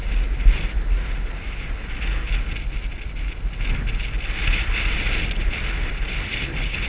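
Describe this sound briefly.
Skis sliding and scraping over groomed snow, with wind rumbling on the microphone.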